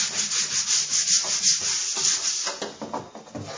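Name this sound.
scrubbing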